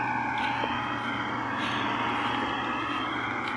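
Combine harvester running with a steady engine drone as it harvests rice.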